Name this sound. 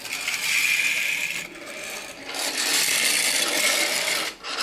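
toy centipede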